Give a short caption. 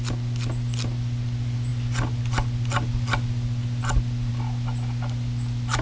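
A ferrocerium fire-starter rod scraped with its striker again and again, short sharp rasps at uneven intervals, some in quick pairs, throwing sparks onto dryer lint to light it. A steady low hum runs underneath.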